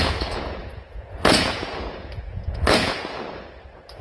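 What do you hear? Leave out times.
Gunshots from a Glock pistol fitted in a CAA Micro Roni carbine chassis.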